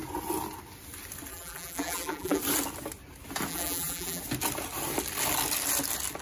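Plastic packaging wrap crinkling and rustling as items are handled, with a sharp knock about two and a half seconds in.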